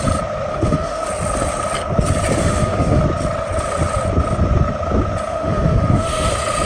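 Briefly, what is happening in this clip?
Belt-driven wood lathe running with a steady hum while a hand-held turning tool cuts the spinning wooden bowl, a rasping, scraping hiss of shavings that stops and starts several times as the tool is lifted and pressed back in.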